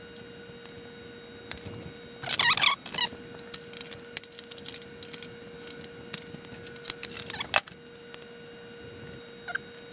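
Clinks, taps and rattles of an aluminium sheet-metal air box and small hardware being handled and fitted onto an engine, coming in a few short bursts with single clicks between them.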